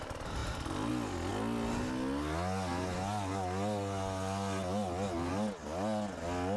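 Petrol dirt-bike engine revving, the throttle opened and shut over and over so the pitch swells up and falls back many times, starting about half a second in.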